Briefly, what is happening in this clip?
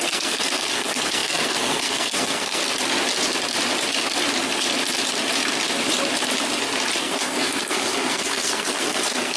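OO-scale model goods train running along the track: a steady rattle of small wheels clicking over the rail joints, dense with tiny clicks.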